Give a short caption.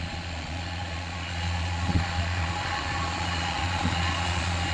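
Diesel freight locomotive approaching on the main line, its engine drone growing steadily louder as it nears.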